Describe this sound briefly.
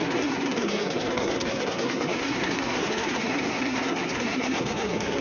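A group of small rope-laced barrel hand drums beaten together in a fast, dense, continuous roll.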